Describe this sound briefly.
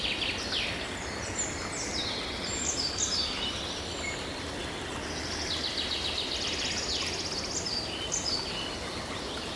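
Steady rush of a river running over rocky rapids.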